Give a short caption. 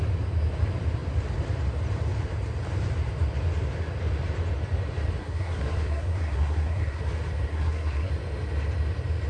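Freight train cars rolling past: a steady low rumble of steel wheels on the rails.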